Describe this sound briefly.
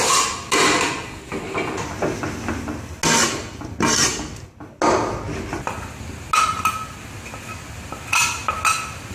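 Metal spatula scraping and knocking against a wok while dry-stirring a shredded filling with sesame seeds: about twenty irregular clanks and scrapes, some with a short metallic ring.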